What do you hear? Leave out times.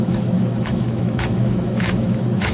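A head of raw green cabbage being stripped of leaves and sliced with a kitchen knife on a cutting board: irregular crisp crunches, snaps and knife taps. A steady low hum runs underneath.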